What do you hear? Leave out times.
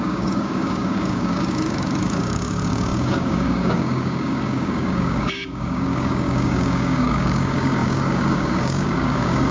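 Diesel engines of a CAT backhoe loader and a Mahindra tractor running. Later the Mahindra tractor pulls a mud-loaded trolley across rough ground, with scattered knocks and rattles.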